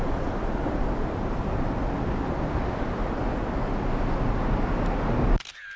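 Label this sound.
ambient noise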